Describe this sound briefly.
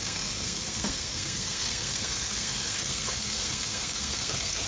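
Slices of flank steak sizzling steadily in hot oil in a frying pan.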